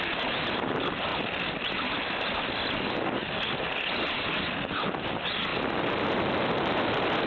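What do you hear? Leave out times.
Steady, loud rushing noise picked up by a camera mounted on the front of a Team Associated B44.1 4WD radio-controlled buggy running a lap: wind over the microphone together with the tyres and chassis running over the track, with no distinct motor whine standing out.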